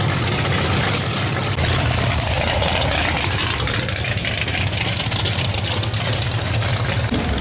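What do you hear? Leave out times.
Drag-racing V8 engines idling loudly in the pits, one car after another.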